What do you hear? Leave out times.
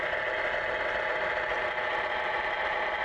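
Scale RC semi-truck's engine sound, a steady diesel-style idle from a small speaker, running without change.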